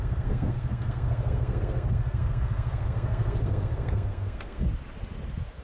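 Motorcycle engine running at low speed, a steady fluttering rumble that weakens about four and a half seconds in and fades out near the end.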